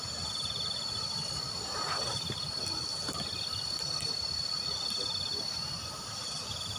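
Insects chirping in the undergrowth: a steady high-pitched trill throughout, with a second insect's pulsed chirping coming in short bouts, about four times.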